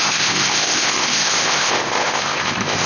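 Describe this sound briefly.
Steady rain falling, a dense hiss with no other sound standing out.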